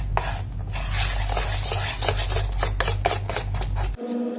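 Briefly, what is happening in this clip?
Metal spoon stirring and scraping thick cake batter in a stainless steel bowl, a busy run of quick scrapes and clicks against the metal.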